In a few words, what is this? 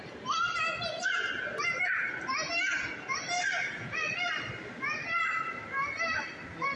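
child voice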